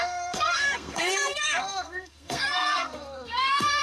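A wooden stick striking a paper piñata, four sharp knocks at uneven spacing, with children shouting and cheering in high voices over them.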